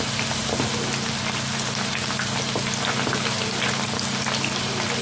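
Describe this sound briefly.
Batter-coated chicken lollipops deep-frying in hot oil at medium heat: a steady sizzle with scattered crackling pops.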